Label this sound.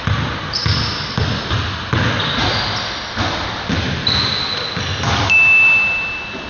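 basketball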